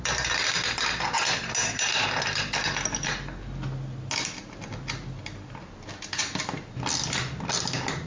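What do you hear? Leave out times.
Metal parts and hand tools clinking, scraping and rattling as brass valves and copper pipe are handled and fastened to steel strut channel, with ratchet-like clicking.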